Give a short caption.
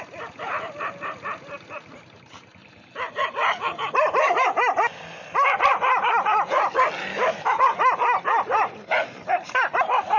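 Dogs barking aggressively in a face-off, rapid barks coming almost without pause.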